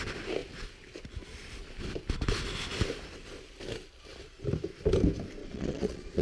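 Bubble wrap and cardboard packaging rustling and crinkling as a clutch pressure plate is pulled out of its box, with scattered knocks and a louder thump about five seconds in.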